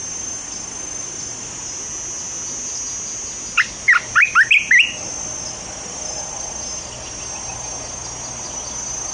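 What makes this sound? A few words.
bulbul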